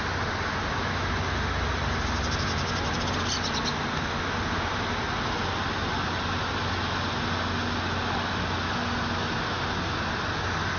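Steady outdoor background noise like distant road traffic, with a constant low hum. About two and a half seconds in there is a brief rapid run of sharp clicks.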